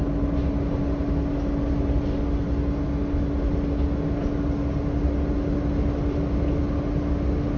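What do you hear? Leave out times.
Volvo B7TL double-decker bus on the move, heard from inside the passenger saloon: steady low engine and road noise with a constant whining tone from the engine's cooling fan over it.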